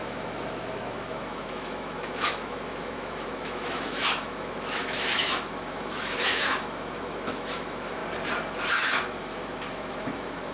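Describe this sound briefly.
Hands rubbing and pressing fiberglass mesh tape into wet liquid waterproofing membrane.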